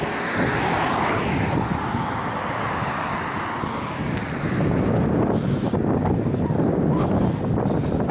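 Wind buffeting the microphone over the hiss of road traffic passing. The buffeting turns heavier and gustier about halfway through.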